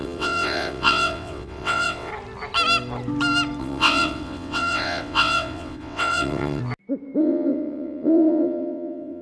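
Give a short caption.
Flamingos honking.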